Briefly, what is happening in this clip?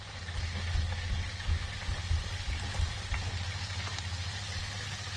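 Small whole fish deep-frying in hot oil in a frying pan, a steady sizzle and spatter.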